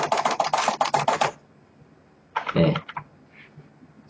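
Computer keyboard typed in a rapid run of about a dozen keystrokes over the first second and a half, clearing the text in an open Notepad window.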